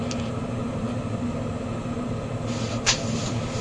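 Lampworking bench torch burning steadily over a low hum, with a faint tick just after the start and one sharp click about three seconds in as a knife works the hot glass.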